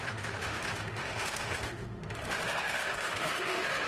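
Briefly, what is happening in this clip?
Red steel floor jack being rolled across pavement.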